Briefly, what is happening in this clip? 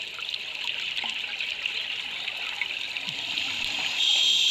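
Scuba diver breathing through a regulator underwater.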